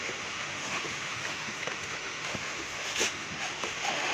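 Steady hiss of heavy rain on foliage, with scattered small ticks and close rustles of leaves and footsteps moving through wet vegetation.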